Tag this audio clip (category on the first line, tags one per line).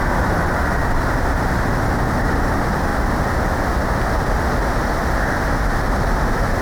Soundscapes > Nature
data-to-sound
phenological-recording
Dendrophone
weather-data
alice-holt-forest
raspberry-pi
soundscape
nature
modified-soundscape
artistic-intervention
sound-installation
field-recording
natural-soundscape